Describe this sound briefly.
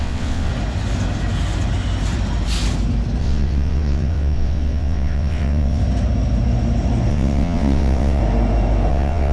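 Freight train cars rolling past close by: a steady low rumble of the wheels with scattered clacks and squeals from wheels and couplings.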